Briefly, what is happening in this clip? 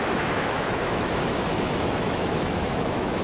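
Ocean surf.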